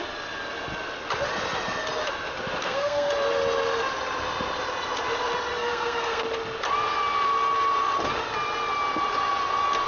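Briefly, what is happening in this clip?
Electric recovery winch motor whining steadily as it reels in line, its pitch drifting slightly as the load changes, with a few sharp clicks.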